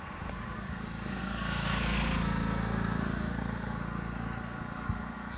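A motor vehicle passes close by, its engine and tyre noise swelling to a peak about halfway through and then fading away, over a low steady engine hum. Two brief knocks come near the end.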